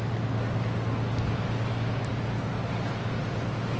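Motor boat's engine running steadily under way, a constant low hum, with an even wash of water and wind noise over it.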